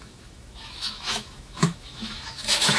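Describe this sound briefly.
Several short, quiet rustles and rubs of a sheet of printer paper being pressed down and handled with nitrile-gloved hands, with a few soft taps against the tabletop.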